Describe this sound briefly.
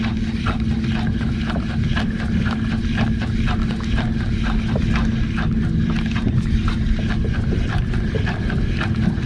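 Steady hum of the Minn Kota electric motor on an Old Town Sportsman 106 kayak, holding one pitch, with irregular light clicks and taps over it.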